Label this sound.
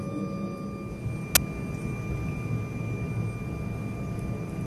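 airliner cabin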